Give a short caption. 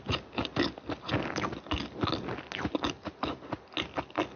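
Close-miked chewing and biting of soft chocolate layer cake: a dense, continuous run of small mouth clicks and smacks.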